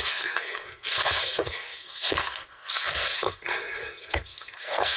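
Hardback books being slid and shuffled by hand in a stack: a series of short rustling scrapes and soft knocks, about one a second.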